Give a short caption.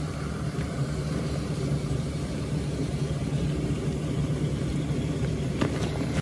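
Tap water runs steadily into a steel bowl in a stainless sink, with a steady low hum underneath.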